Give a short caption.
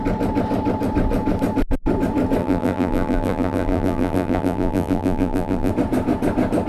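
Brother SE600 embroidery machine stitching a design: the needle runs at a fast, even rate over the steady hum of the motor. A few brief louder bumps stand out.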